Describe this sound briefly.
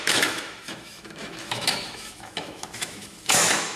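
A glass scanner plate being handled and seated in its plastic frame: a series of sharp knocks and clatters of glass against plastic.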